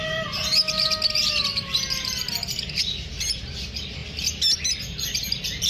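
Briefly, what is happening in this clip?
A flock of caged lovebirds chattering, with quick, high chirps overlapping all through.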